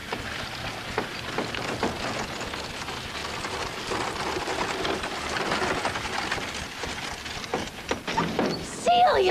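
Horse-drawn buggy rolling in over a dirt yard: a steady gritty crunch of wheels and hooves with scattered sharp knocks, growing louder toward the end, where a voice starts.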